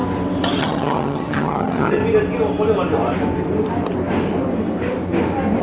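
A fork and spoon clinking and scraping on a metal thali plate as food is mixed, with a few sharp clicks scattered through. Background voices murmur over a steady low hum.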